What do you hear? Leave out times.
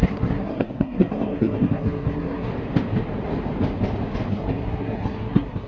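Passenger train coaches running along the track, heard from the open door of a moving coach: a steady low rumble with irregular sharp clacks of the wheels over rail joints.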